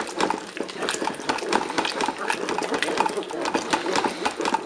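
Wooden spoon stirring chunky vegetables and tomato paste in a Cookeo multicooker's inner bowl: rapid, irregular scraping and knocking against the bowl throughout.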